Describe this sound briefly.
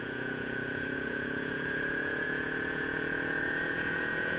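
Kawasaki Ninja 300's parallel-twin engine heard while riding.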